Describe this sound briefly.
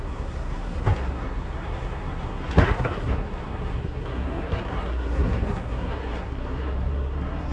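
Heavy lorries and cars driving slowly over a railway level crossing: diesel engines running with a low rumble, and sharp knocks and clatter as the wheels cross the rails and crossing panels.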